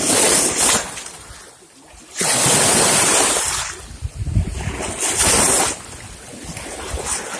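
Small waves splashing and washing over rocks at the water's edge, in three surges of hiss about a second or so long, the middle one the longest.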